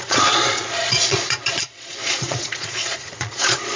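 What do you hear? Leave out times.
Irregular clinks, clatters and scrapes of rocks and metal being handled by hand inside a water meter box, around the meter and its valve.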